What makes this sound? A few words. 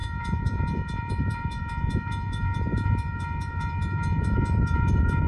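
crossing bell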